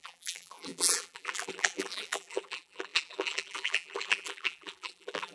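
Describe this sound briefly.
Close-miked mukbang eating sounds: a person chewing mouthfuls of food, with many short wet clicks and smacks.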